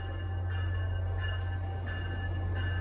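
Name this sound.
train bell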